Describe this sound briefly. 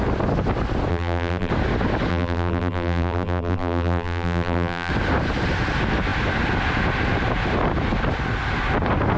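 Wind buffeting the microphone of a bike-mounted action camera riding in a road-cycling peloton at about 35 km/h: a steady, heavy low rush with no break.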